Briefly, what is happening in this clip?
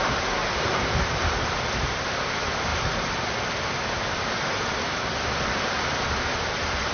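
Steady rain falling on the trees and grass of a pecan orchard, an even hiss.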